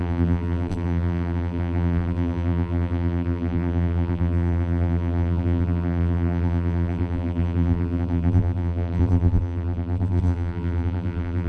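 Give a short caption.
Road noise inside a car driving at freeway speed: a steady low rumble of tyres and engine, with a few brief thumps.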